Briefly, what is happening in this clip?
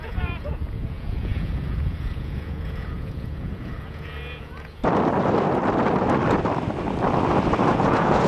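Wind buffeting the microphone, a rough low rumble.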